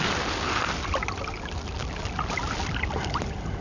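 Soft water trickling and light splashing as a small brown trout is held in the river current by hand and let go.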